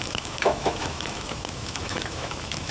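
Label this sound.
wood fire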